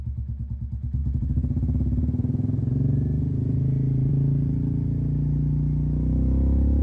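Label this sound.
motorcycle exhaust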